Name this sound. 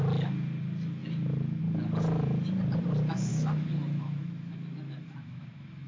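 voice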